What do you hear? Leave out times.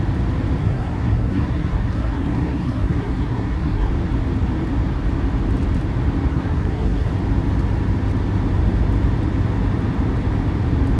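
Steady road and engine noise inside a moving car's cabin.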